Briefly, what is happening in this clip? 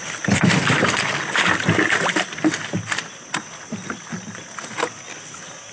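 Knocks, clicks and scraping as a mesh prawn trap is shifted about in the bottom of a small boat.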